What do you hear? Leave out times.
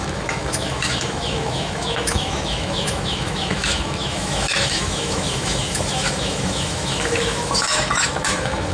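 A steel spoon scraping and tapping against a small stainless steel bowl as sambar powder paste is emptied into a pressure cooker.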